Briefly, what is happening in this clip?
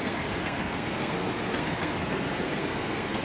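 Steady rush of the canyon's mountain stream, an even wash of water noise with no change.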